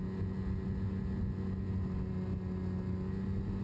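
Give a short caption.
Snowmobile engine running loud under throttle.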